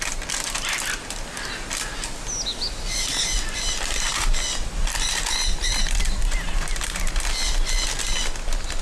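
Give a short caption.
Birds calling and singing.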